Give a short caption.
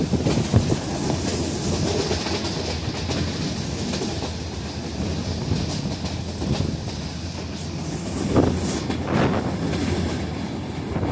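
Metre-gauge passenger coach running along the track, with steady rolling noise and the clickety-clack of its wheels over the rail joints, heard from an open coach window.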